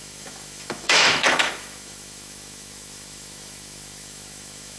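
Two light clicks, then a loud bang about a second in, followed by a short rattle of three or four quicker knocks, over a faint steady hum.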